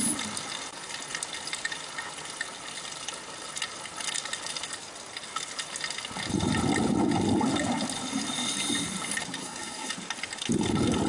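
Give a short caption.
Scuba diver breathing through a regulator, recorded underwater.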